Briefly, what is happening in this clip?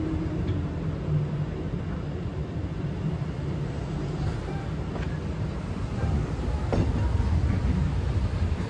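2006 New Flyer electric trolleybus running, heard from inside: a steady road rumble with a faint motor whine that drifts in pitch. Later come swells of noise that fit tyres on wet pavement as the bus pulls away.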